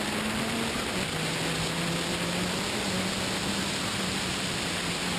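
Rally car driving uphill, heard from a bonnet-mounted camera: a steady rush of wind noise over the microphone with the engine's droning note underneath. The engine note drops a little about half a second in and rises again near the end.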